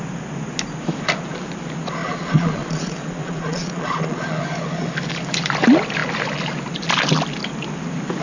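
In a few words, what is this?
fish splash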